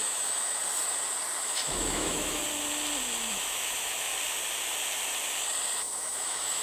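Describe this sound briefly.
Small gas soldering torch flame hissing steadily as it heats a wire junction.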